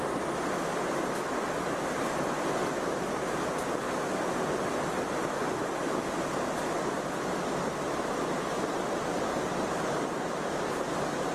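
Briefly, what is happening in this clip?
Steady rushing noise of wind over the microphone and sea water on the open top deck of a car ferry under way.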